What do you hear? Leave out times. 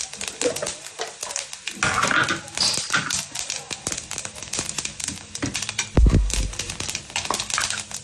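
Mustard seeds crackling and popping in hot oil in a frying pan.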